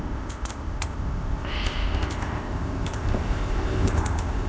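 Computer keyboard keys clicking a few times at irregular intervals as a command is typed, over a steady low hum.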